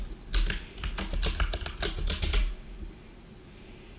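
Computer keyboard being typed on: a quick run of key clicks that stops about two and a half seconds in.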